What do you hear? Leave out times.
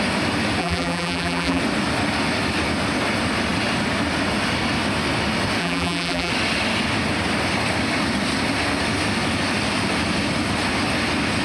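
Indian Railways freight train passing close by, hauled by twin electric locomotives: a loud steady rush of wheels rolling on the rails.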